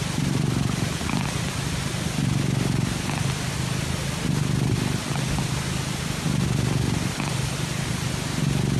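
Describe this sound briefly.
A kitten purring softly as it falls asleep.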